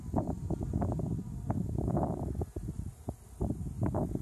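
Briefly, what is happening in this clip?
Honey bees buzzing close to the microphone at a hive's entrance feeder, mixed with bumps and rustles as the phone is moved under the feeder.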